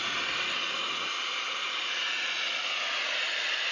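Compressed air hissing steadily from an air-hose nozzle held to the valve of an inflatable pool sprinkler, filling it with air.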